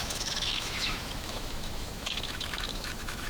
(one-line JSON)
{"title": "Gammlia Forest, Umeå - Skiiers out on a Sunday in Gammlia Forest, Umeå", "date": "2011-01-23 11:41:00", "description": "Passing from right to left on a slight downhill, the cross country skiers pass with sounds of the skis swishing and their poles pinging.", "latitude": "63.83", "longitude": "20.29", "altitude": "64", "timezone": "Europe/Stockholm"}